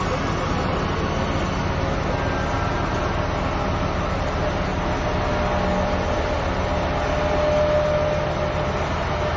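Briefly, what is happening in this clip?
Twin diesel engines of a BelAZ 75710 giant mining dump truck running with a steady heavy rumble as the truck moves slowly.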